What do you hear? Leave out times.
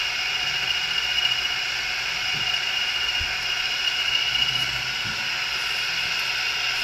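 Model CP 1400 diesel locomotive running, a steady mechanical whir with a thin high whine held throughout.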